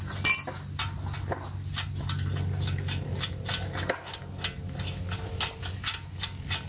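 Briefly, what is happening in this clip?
Lug nuts being loosened with a steel lug wrench and spun off a car's alloy wheel by hand: repeated light metallic clinks and rattles of wrench and nuts, over a steady low hum.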